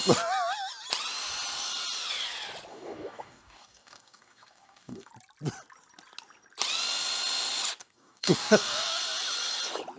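Makita DTW1001 cordless 3/4-inch impact wrench spinning with no load in four trigger pulls, each a high whine that winds down when the trigger is released. The last pull is made with its nose dipped in water, to test whether it still works after a soaking.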